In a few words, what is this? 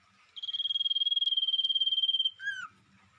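songbird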